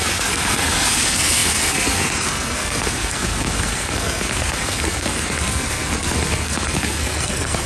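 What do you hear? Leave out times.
Heavy rain falling steadily on wet pavement and road, a continuous hiss, with a low rumble of city traffic underneath.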